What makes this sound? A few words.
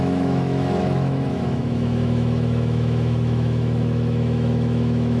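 aircraft engine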